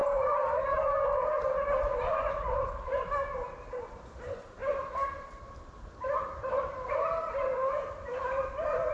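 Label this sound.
beagle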